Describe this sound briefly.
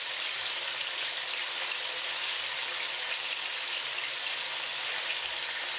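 Seasoned oxtail pieces sizzling steadily in a stainless steel pot as they brown in their own juices and seasoning.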